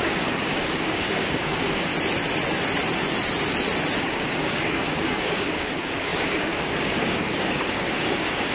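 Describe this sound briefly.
Steady rush of flowing stream water with a constant high hiss above it.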